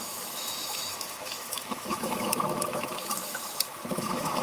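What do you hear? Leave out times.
Scuba diver breathing through a regulator, recorded underwater.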